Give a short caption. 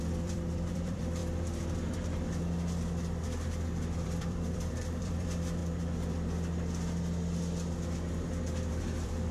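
New Holland self-propelled grape harvester running steadily while it harvests along a vine row, heard from inside the cab as a constant low drone.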